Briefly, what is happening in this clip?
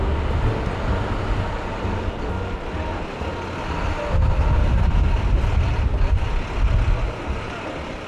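City street traffic noise, a steady hum of passing vehicles.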